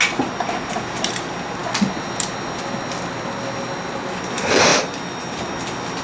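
A cat playing with a wand toy on a carpeted cat tree: scattered light taps and scuffs as it paws and bites at the toy, with one louder, brief scuff about four and a half seconds in.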